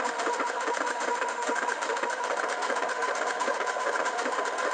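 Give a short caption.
Brother Innov-is VQ4 computerized sewing machine running steadily while sewing an overcast stitch along a fabric edge.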